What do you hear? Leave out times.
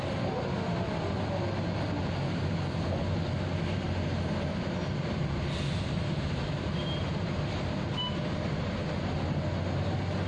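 Mercedes-Benz O405G articulated bus heard from inside, its ZF automatic gearbox giving an unusually loud, draggy howl.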